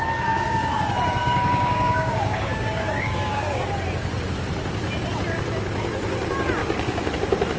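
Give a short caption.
A crowd cheering and shouting, many voices calling at once.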